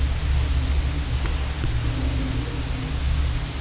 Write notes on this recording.
quiet lands ... where silence is literary audible